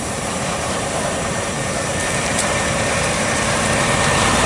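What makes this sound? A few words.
truck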